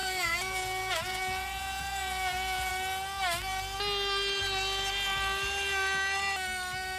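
DeWalt 18V cordless compact router running at full speed with a high-pitched whine as it routs the edge of a planed 8x8 cm timber beam. Its pitch dips briefly a few times as the bit bites into the wood.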